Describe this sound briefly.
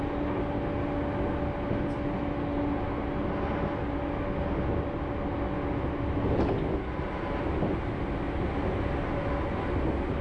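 Electric commuter train running at a steady speed, heard from inside the passenger car: a continuous rumble of wheels on the track with a steady hum.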